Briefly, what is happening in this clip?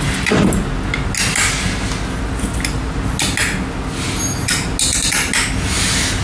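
Irregular sharp metallic clicks and clinks as a small hand tool works a bolt at the folding joint of an electric scooter's stem.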